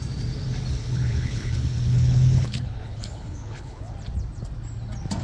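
Outdoor ambience: a low, steady rumble that swells about one and a half to two and a half seconds in and then eases, with a few sharp clicks near the end.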